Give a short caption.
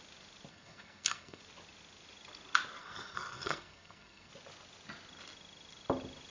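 Small sounds of someone eating and drinking tea from a glass: scattered short clicks and knocks as the glass is handled, a sip, and chewing.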